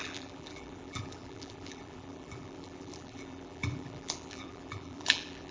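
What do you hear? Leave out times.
Stainless-steel bowl pressed and rocked on whole coriander seeds on a granite countertop, cracking them open: irregular sharp clicks and taps of metal and seed on stone.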